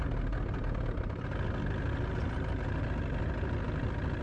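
Motorboat engine running steadily.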